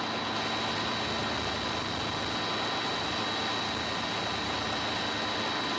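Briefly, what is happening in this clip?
Model helicopter running steadily with a loud, high-pitched whine that holds an almost constant pitch.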